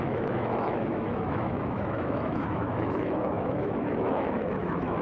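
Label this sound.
jet aircraft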